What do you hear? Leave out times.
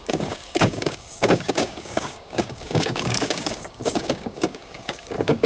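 Irregular sharp clicks and knocks from a spinning reel being cranked and a rod being worked while a hooked fish is reeled in.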